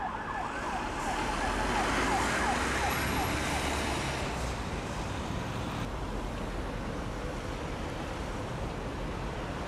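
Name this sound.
police siren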